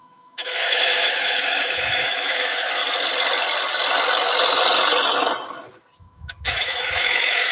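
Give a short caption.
Gouge cutting into a spinning wooden bowl blank on a wood lathe: a steady hiss of shavings being cut, in passes from the rim down toward the centre that fall in pitch through each pass. Three brief silences break the passes, where the tool is lifted off the wood.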